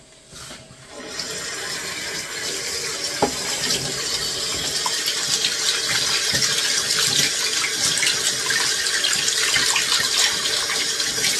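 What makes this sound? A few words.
water tap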